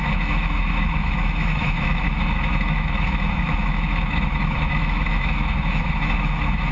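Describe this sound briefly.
1993 Road King motorcycle's engine running steadily at cruising speed, under an even rush of road and wind noise.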